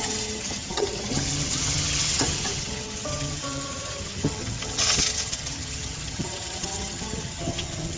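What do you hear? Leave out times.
Beef burger patties sizzling on the hot grates of a gas grill, a dense steady hiss full of small crackles and pops.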